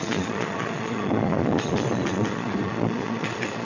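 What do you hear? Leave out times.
Passenger train running over a long river bridge, heard from an open coach door.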